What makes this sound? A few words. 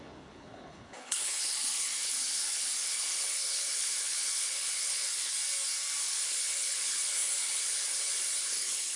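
power grinder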